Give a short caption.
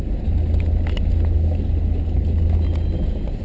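Steady in-cabin road noise of a vehicle driving a dirt and gravel road: a strong low rumble of engine and tyres.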